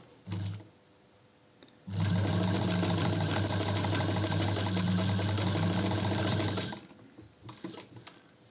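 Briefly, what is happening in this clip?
Singer 216 zigzag sewing machine's electric motor running as it sews a 4 mm-wide zigzag stitch, with a steady low hum. It runs in two goes.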